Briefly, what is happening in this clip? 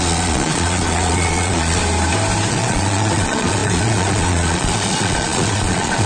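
Steady machine noise with a low hum: a wheat-filling machine running, its hose drawing in loose wheat that is pushed to it.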